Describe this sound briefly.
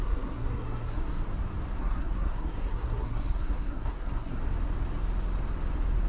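Car on a city street with a steady low engine and road rumble.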